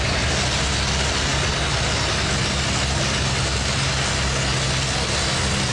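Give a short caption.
Tractor engine idling steadily, its note shifting slightly now and then.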